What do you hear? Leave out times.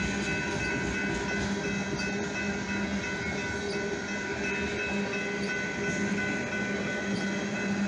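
Freight train of tank cars rolling past at a level crossing, with steady wheel noise and faint regular clicks from the rail joints. Several steady tones sound over it throughout, which fits the crossing bell ringing while the signals are active.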